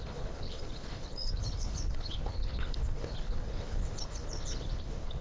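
Wind gusting over a Rode NTG2 shotgun microphone fitted with a foam cover and fur dead cat, heard as a steady low rumble that the windshield keeps muffled. A bird sings over it: two quick runs of high chirps, one about a second in and another about three and a half seconds in.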